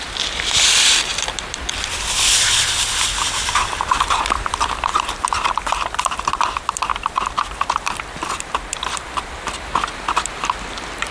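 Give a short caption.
A few rustling bursts.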